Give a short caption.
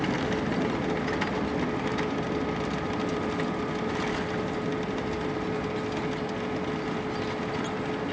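Cabin noise inside an Airbus A320 on its landing rollout.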